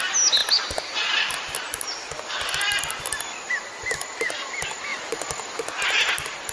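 Animal and bird calls: short chirping calls and hazier honk-like calls, over a faint background.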